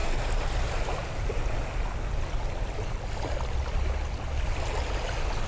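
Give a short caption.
Red Sea waves washing onto a sandy beach: a steady wash of splashing, lapping water.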